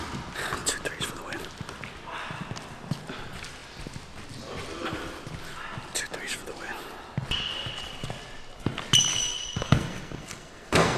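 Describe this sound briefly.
A basketball bouncing and being shot on a hardwood gym floor during a one-on-one game, the hits echoing in the large hall.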